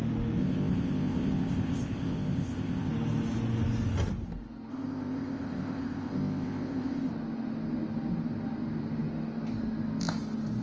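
Lincoln Electric Square Wave 200 TIG welder fusion-welding a steel billet stack with no filler or flux. A steady buzz and hiss drops away about four seconds in. About nine and a half seconds in, the arc strikes with a sharp crack and settles back into a steady buzz and hiss.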